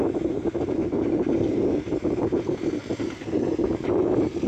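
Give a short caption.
A 6610 tractor's diesel engine working in a muddy paddy, heard from afar under gusty wind buffeting the microphone.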